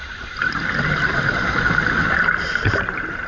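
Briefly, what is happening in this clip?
Scuba diver breathing through a regulator underwater.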